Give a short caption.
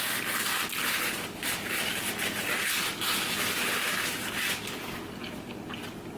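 Eating and food-handling noises close to the microphone.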